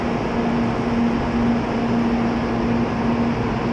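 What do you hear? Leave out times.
N700A Shinkansen train standing at the platform, its onboard equipment and air conditioning humming steadily with a constant low tone.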